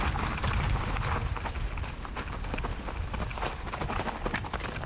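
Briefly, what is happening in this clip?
Wind rushing over the bike-mounted camera's microphone as a steel hardtail mountain bike descends fast, its tyres rolling over dry leaves and loose stones and the bike rattling and clattering with many quick knocks throughout.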